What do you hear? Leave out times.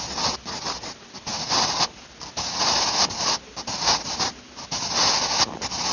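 Staedtler Mars Lumograph Jumbo 8B graphite pencil writing on paper.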